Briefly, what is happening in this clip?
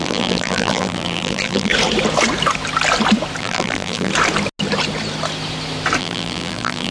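Water splashing and sloshing as a man wades through a pond, over a steady low hum.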